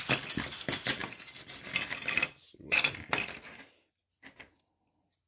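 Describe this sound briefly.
Loose hard plastic model-kit parts, still on their sprues, clattering out of a plastic bag onto a table in a dense run of clicks. After a short quiet pause they click again as they are picked up and handled.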